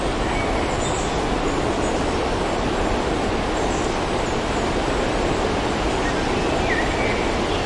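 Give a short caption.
Steady wind blowing through trees, rustling the leaves, with a few faint short bird chirps.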